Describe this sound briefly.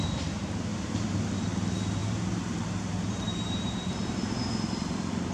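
Steady low rumble with a mechanical hum, and short thin high-pitched tones that come and go.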